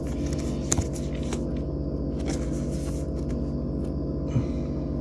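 Steady low hum of room tone with a few faint taps from trading cards being handled.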